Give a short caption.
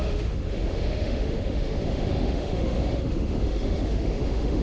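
BMW F650 GS Twin's parallel-twin engine running under way, its pitch rising and falling several times with throttle and gear changes, over a steady low rumble.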